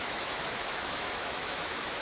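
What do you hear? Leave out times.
Water gushing from an inlet into a concrete trout-farm pool, a steady, unbroken splashing rush.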